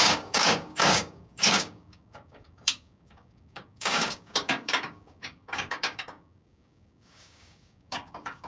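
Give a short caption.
Milwaukee M12 cordless impact tool hammering in several short bursts with pauses between, loosening the bed-mount bolts on a pickup's frame.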